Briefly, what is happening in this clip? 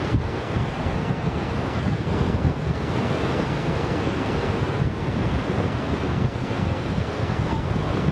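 Steady wash of sea surf on a rocky shore, mixed with wind rumbling on the microphone.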